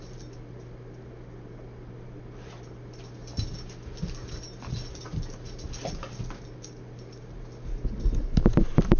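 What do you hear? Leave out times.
A worked-up pet dog whimpering and moving about.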